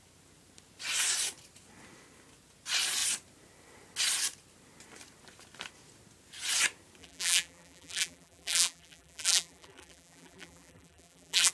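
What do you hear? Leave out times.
Cold Steel Voyager folding knife slicing through a sheet of paper in a paper-cutting sharpness test, about twenty cuts, each a short hiss of blade through paper.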